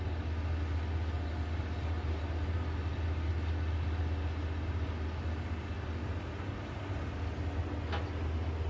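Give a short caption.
Diesel engine of a Caterpillar 320 GC excavator running steadily as it loads soil into a dump truck.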